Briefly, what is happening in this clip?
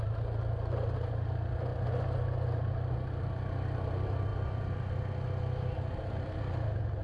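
Yamaha FZ25's single-cylinder engine running steadily as the freshly rebuilt motorcycle is ridden along a road.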